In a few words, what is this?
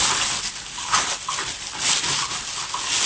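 rustling bag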